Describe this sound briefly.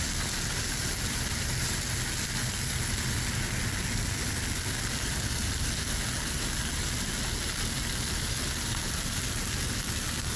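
Hamburger patty and onions sizzling in a small backpacking frying pan over a steady low rumble.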